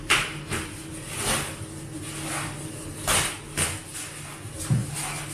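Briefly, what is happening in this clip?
Bubble wrap and plastic packing on a cardboard box rustling and crackling in irregular strokes as hands pull at the wrapping.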